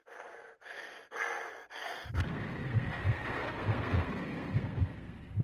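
Five quick, heavy breaths, about two a second. Then, a little before halfway, a slow heartbeat begins, beating in lub-dub pairs about once a second over a steady rushing noise.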